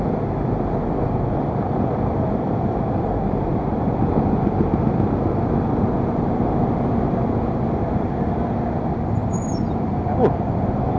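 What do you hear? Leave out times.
Motor scooter engine running at low speed in crawling traffic, heard together with the steady rumble of the surrounding cars and motorbikes.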